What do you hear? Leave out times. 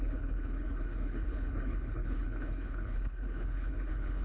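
2013 Harley-Davidson Road King Classic's Twin Cam 103 V-twin engine running steadily while the motorcycle is ridden along a road, heard from a camera mounted on the bike.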